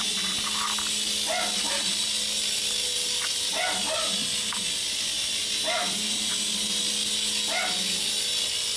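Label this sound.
dog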